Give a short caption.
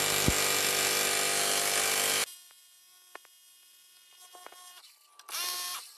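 SDS rotary hammer (jackhammer) running steadily, hammering against the seized, corroded rear wheel bearing hub assembly of a 2012 Subaru Outback.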